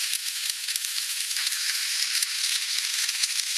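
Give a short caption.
Food frying in a pan.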